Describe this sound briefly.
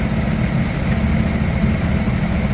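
A vehicle engine idling: a steady low rumble that does not change.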